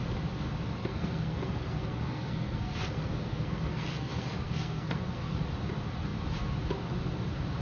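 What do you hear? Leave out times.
Baileigh electric bead roller running with a steady low drone as a 16-gauge aluminum panel is fed through its dies, with a few light clicks and taps of the sheet against the machine.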